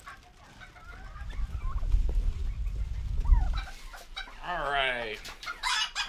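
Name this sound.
chicken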